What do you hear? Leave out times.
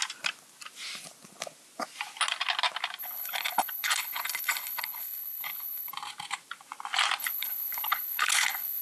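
Handling noise.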